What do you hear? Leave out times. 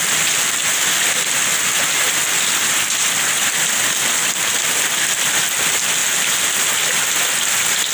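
Steady rain falling, an even, unbroken hiss of drops landing on surfaces.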